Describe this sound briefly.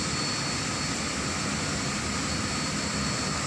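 Steady drone of street traffic and engines, with a faint high whine held throughout.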